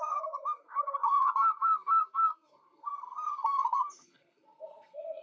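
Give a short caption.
Zebra dove (perkutut) cooing.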